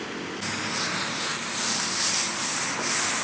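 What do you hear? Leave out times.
Road traffic passing close by.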